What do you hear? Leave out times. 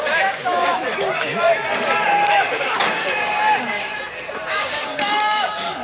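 Many voices of American football players chattering and shouting over one another.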